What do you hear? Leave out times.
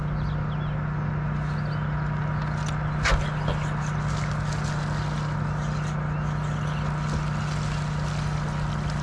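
Steady low hum of an electric boat motor running.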